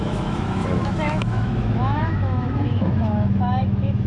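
Indistinct talking over a steady low motor hum, like a vehicle engine idling nearby.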